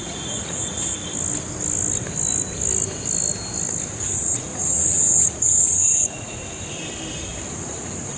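Calling insects: a steady high-pitched shrill chorus. One louder caller sounds in repeated bursts that grow longer and louder, then cuts off suddenly about six seconds in.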